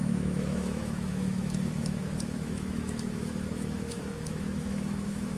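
Steady low engine drone, its pitch wavering slightly, with scattered faint high ticks over it.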